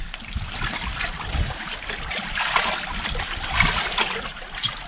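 Sea water lapping and splashing against the side of a small boat as feet kick in the water, with a few low thumps.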